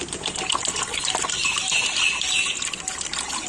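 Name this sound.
liquid pouring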